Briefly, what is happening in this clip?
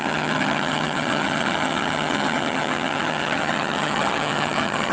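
Diesel farm tractors running steadily under load while pulling rotary tillers through wet paddy mud.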